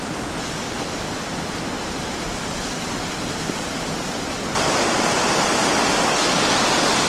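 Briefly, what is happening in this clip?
Steady rushing of a mountain stream, an even wash of water noise with no distinct events.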